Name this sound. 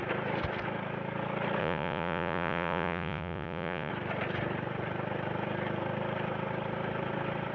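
motorcycle engine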